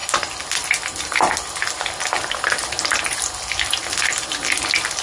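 Hot oil frying cheese-filled pişi dough in a pan: a light sizzle with irregular crackling pops as the pieces of dough are laid into the oil.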